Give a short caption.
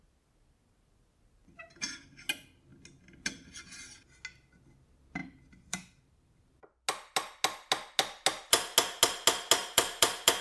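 Clinks, scrapes and knocks of metal and crockery being handled.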